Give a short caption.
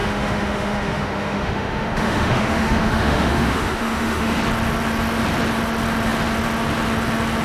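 Motor and propeller of a radio-controlled model plane heard from its onboard camera.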